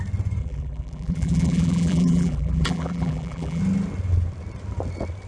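Side-by-side UTV engine running at close range as it tows, a pulsing low rumble that grows louder about one and a half seconds in.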